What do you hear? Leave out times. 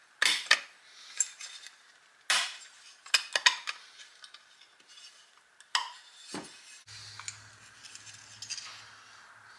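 Irregular metallic clicks and clinks as the internal parts of an old Sears Kenmore hair dryer are handled and fitted into its bare metal housing during reassembly.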